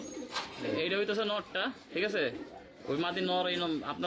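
Domestic pigeons cooing in short phrases, mixed with a man's voice.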